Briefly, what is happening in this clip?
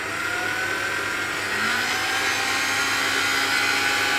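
Proxxon Micromot rotary-tool toolpost grinder and Myford ML7R lathe running, the small grinding wheel working the bore of a turning aluminium part: a steady motor whine and hum.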